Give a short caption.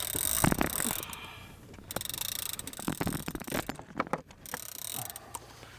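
Penn 50 International big-game reel being cranked against a hooked tuna, its gears clicking in quick runs.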